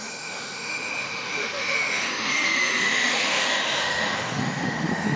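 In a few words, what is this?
model jet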